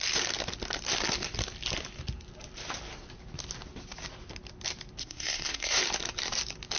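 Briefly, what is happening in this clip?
Foil wrappers of Panini Revolution basketball card packs crinkling in irregular bursts as the packs are handled and opened by hand.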